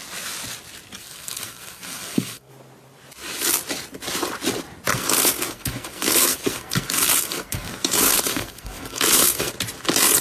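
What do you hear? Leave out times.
Slime squeezed, poked and stretched by hand, giving crisp crackling and popping in quick bunches.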